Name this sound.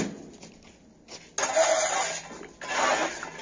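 broom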